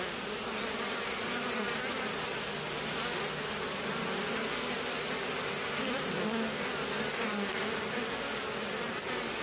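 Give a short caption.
A honey bee swarm buzzing in a steady, dense hum.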